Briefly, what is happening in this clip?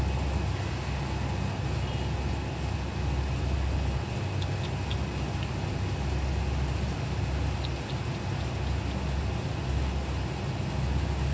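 Steady low rumble of background noise with a faint steady hum, and a few faint ticks here and there.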